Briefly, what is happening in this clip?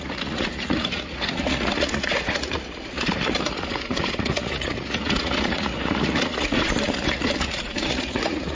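Full-suspension mountain bike ridden fast down a dirt forest trail: knobby tyres rolling and crunching over dirt and roots.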